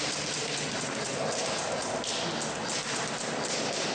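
Airsoft guns firing: a rapid, irregular string of sharp shots.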